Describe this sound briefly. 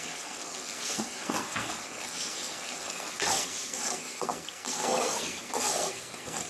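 Ground onion-tomato-chilli paste with turmeric frying in a pan, sizzling steadily while a spoon stirs and scrapes it against the pan.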